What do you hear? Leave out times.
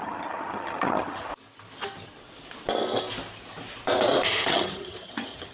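Cookware and utensils clinking and clattering against pots and dishes in a string of sharp knocks.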